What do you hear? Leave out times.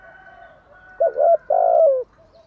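Spotted dove cooing close by.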